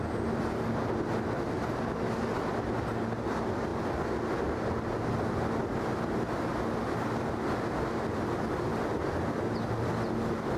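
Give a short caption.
R160A subway train running slowly alongside the platform: a steady rumble of wheels on rail with a constant hum.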